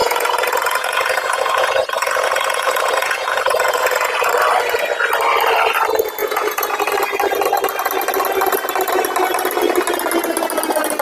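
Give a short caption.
Steel palette knife working thick wet paint against a flat surface, giving a continuous sticky squishing and scraping full of small crackling clicks.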